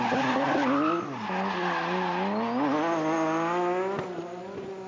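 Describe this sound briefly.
BMW E36 drift cars' engines revving up and down hard, with tyres skidding and squealing.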